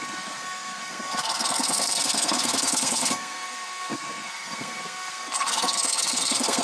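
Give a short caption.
Fine-tooth fret saw cutting fret slots across a karri guitar fingerboard in a mitre jig.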